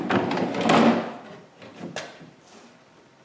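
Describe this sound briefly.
Wooden drawer on inexpensive metal drawer slides being fitted and run in and out several times, with sliding rattles and sharp knocks as it bumps home.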